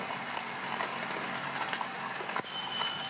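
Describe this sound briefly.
A vehicle engine idling steadily, under constant light metallic clicking and clinking.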